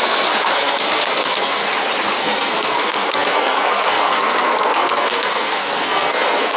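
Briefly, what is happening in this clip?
Miniature railway train running along the track: a steady running noise with irregular sharp clicks of the wheels over the rail joints.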